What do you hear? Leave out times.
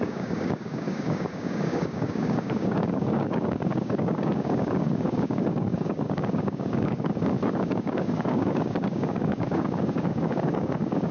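Motorboat running steadily at towing speed behind a Yamaha outboard, with the rush of its wake and heavy wind buffeting the microphone.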